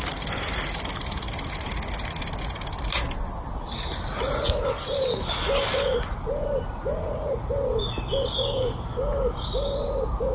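A bicycle rear hub freewheels as the wheel spins, giving a fast, high ticking buzz that stops with a sharp click about three seconds in. After that a pigeon coos repeatedly in short grouped notes, with a few small birds chirping.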